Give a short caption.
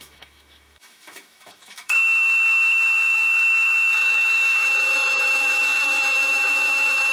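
An end mill on a homemade Bridgeport-style milling machine cuts into a round metal part with a loud, steady, high-pitched squeal.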